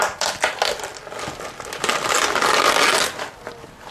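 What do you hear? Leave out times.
Plastic vacuum-bagging film crinkling and crackling as it is pulled and peeled off freshly cured carbon fiber paddle blades, in several bouts with short pauses between them.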